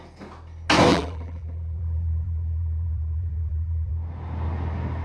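A single loud bang about a second in, followed by a steady low hum; a broad hiss joins the hum about four seconds in.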